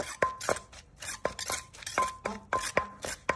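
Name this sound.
spoon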